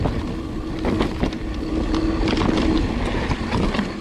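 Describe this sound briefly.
Mountain bike riding down a dirt bike-park trail: tyres rolling and the bike rattling and knocking over bumps.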